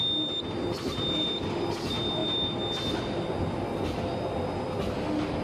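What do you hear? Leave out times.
Two-line bottom-seal bag making machine with a flying knife running, a steady mechanical noise with an even, repeating clack of its cycle.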